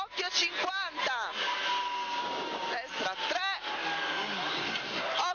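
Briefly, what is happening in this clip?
Rover 216 rally car's 1.6-litre engine heard from inside the cabin at full stage pace, its pitch repeatedly climbing and dropping with throttle, gear changes and braking between corners.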